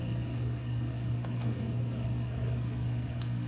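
Microwave oven running with a steady hum, with a few faint clicks over it.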